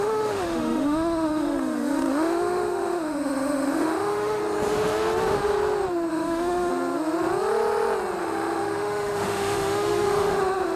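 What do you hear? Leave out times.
FPV drone's electric motors and propellers whining.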